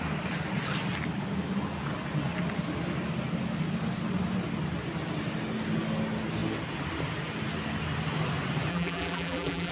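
Steady low rumble of road traffic, with no marked start or stop.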